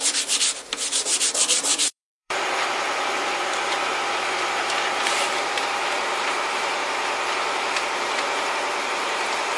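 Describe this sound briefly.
Sandpaper rubbed by hand over a car's primed steel body panel, in quick uneven strokes that start and pause.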